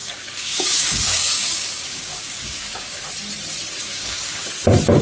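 Thin batter sizzling softly in a hot crepe pan, strongest a second or two in. Near the end come three sharp knocks, the loudest sounds here.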